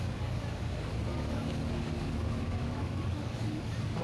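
Indoor market ambience while walking: a steady low rumble with indistinct background voices.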